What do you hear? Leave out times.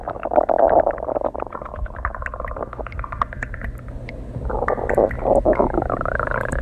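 Stomach growling: a long, bubbly gurgle full of quick little pops.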